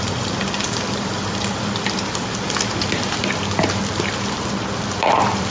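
Shredded cooked chicken being scraped from a plastic bowl into a pot of hot oil with sautéed onion and garlic: light crackling and sizzling with many small pattering ticks as the shreds land. One sharp knock about five seconds in.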